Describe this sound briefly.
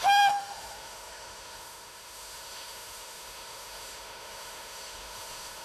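Narrow-gauge steam locomotive Southern 762 'Lyn' hissing steam steadily.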